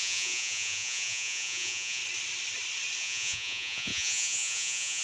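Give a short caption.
Chopped karam saag greens sizzling in hot oil and garlic in a pan over a gas flame.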